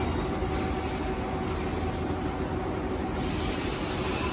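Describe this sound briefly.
JS1000 twin-shaft concrete mixer running, its two electric motors and reducers turning the large open spur gears: a steady metallic rumble with a faint whine that fades in and out.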